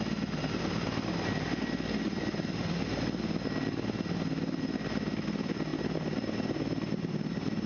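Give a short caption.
Heavy-lift helicopter running as it approaches, its rotor and engines giving a steady sound with a high turbine whine that rises slowly in pitch.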